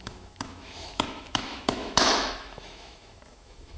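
Farrier's driving hammer tapping on a steel horseshoe nail as the shoe is nailed onto a hoof: about six light taps over two seconds, getting louder, the last the loudest with a short hissing tail.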